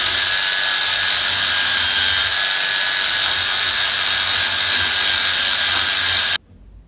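Electric narrow-belt power file running with its belt grinding a cast metal part: a steady high whine over a rasping hiss, cutting off abruptly about a second before the end.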